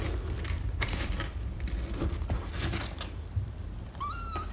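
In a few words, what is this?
kitten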